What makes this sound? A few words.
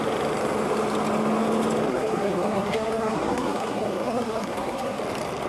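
motorcycle engine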